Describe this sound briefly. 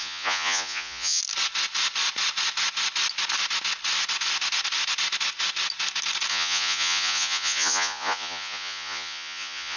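Aerosol spray can of Diton Premium Primer Grey hissing as it lays the base coat on a car wheel rim.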